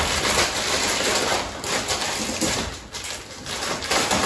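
Plastic bag of frozen clam strips rustling and crinkling as it is handled and opened, in short irregular crackles.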